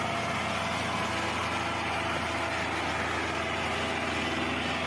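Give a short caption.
Tractor engine sound running steadily.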